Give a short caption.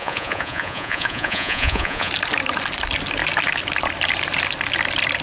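Chicken wings frying in oil in a wok over a wood fire, a dense steady crackling sizzle, with a steady high-pitched tone running under it.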